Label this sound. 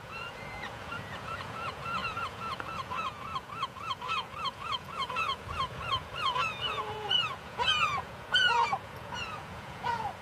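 birds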